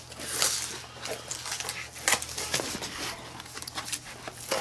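A cardboard box being opened by hand, its flaps scraping and rustling, with a few light taps and scrapes spread through.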